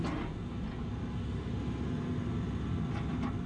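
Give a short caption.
Case CX80 excavator's diesel engine running steadily with its hydraulics working the boom and bucket, heard from inside the cab, with a few light clicks and knocks.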